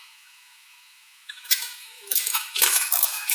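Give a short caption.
Intermittent scratchy rubbing and light clicks of hands working inside an open laptop: a cotton swab scrubbing the cooling fan and a tissue wiping around the CPU heatsink.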